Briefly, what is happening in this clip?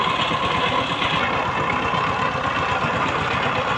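Two-wheel power tiller's single-cylinder diesel engine running steadily with a rapid, even beat while the tiller drives along on its cage wheels.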